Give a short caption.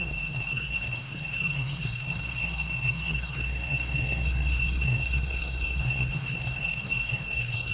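Insects droning, most likely cicadas: one unbroken high-pitched whine with a fainter, higher overtone, over a low rumble.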